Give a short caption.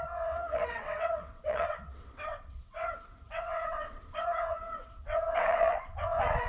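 Beagles baying on a rabbit's trail.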